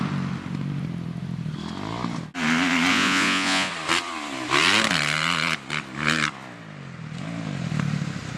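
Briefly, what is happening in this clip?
Motocross dirt bike engines revving hard and backing off, their pitch climbing and dropping again and again as the bikes ride and jump the track. The sound breaks off abruptly a few times between passes.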